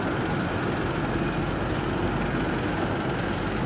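Steady street noise with a vehicle engine running at idle, an even hum without sudden sounds.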